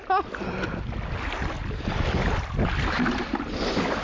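Wind buffeting the microphone over water sloshing and splashing as someone wades through shallow rock pools in wellington boots.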